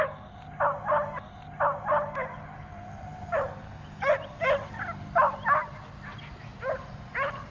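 A dog barking over and over in short, sharp barks, often in quick runs of two or three, about fifteen in all, as it chases and jumps at a drone. A steady low hum runs underneath.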